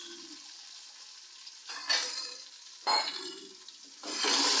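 Tomato, onion and garlic sizzling in hot oil in a steel kadhai. The sizzle dies down at the start to a quiet stretch, two sharp metal clinks come about two and three seconds in, and the loud sizzling returns near the end.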